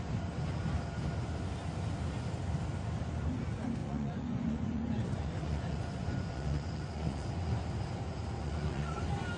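Ashok Leyland Viking bus's diesel engine running at cruising speed, with steady road and wind noise, heard from inside the passenger cabin.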